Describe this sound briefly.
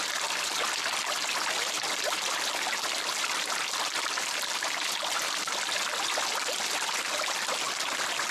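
Small shallow stream flowing steadily, an even rushing babble with light trickles and small splashes.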